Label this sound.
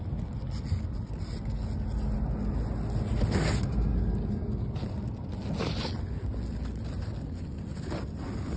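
wind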